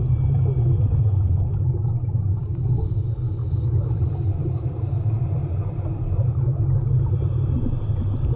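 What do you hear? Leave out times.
Steady, muffled low rumble of sound picked up by a camera submerged underwater.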